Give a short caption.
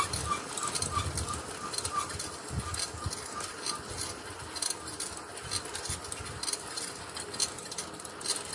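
Bicycle riding along a paved road: wind and road noise with scattered small clicks and rattles.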